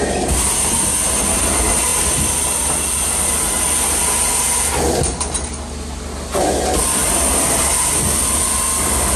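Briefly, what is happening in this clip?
Hydro-Force carpet extraction wand spraying and sucking hot water through the carpet in four long hissing strokes.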